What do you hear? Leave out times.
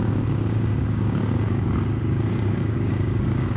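Dirt bike engine running and being revved up and down over and over as the bike is worked along a rutted trail.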